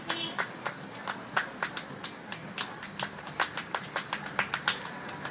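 Two men clapping their hands in a quick, uneven samba beat, about three to four sharp claps a second.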